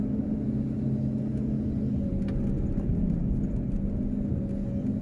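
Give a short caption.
Kobelco SK250-8 excavator's diesel engine running steadily under working load while the arm and bucket dig wet sand from a ditch, heard from the operator's cab. A higher whine comes and goes several times over the engine note.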